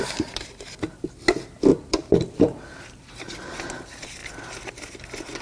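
A series of short knocks and clunks over the first two to three seconds as a stuck Ford 2.7L EcoBoost V6 cylinder head is worked loose by hand on the block, then faint handling noise.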